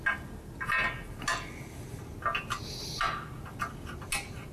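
Irregular light clicks and taps, about eight over a few seconds, as a bolt is worked through a latch lever, a spring and the holes of a cart drawbar.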